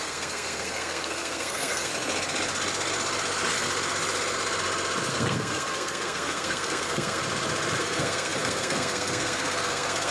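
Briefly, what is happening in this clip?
Side-loading garbage truck's diesel engine running steadily close up.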